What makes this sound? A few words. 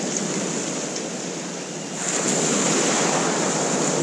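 ocean waves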